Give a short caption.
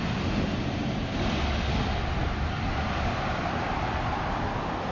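Rear-loader garbage truck's diesel engine pulling away, a low rumble that slowly fades with road noise.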